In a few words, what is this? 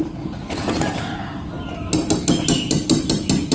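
rooster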